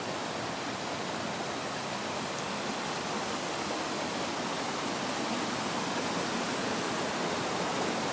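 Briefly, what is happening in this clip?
Rushing water of a small mountain waterfall and the rocky creek below it, a steady hiss.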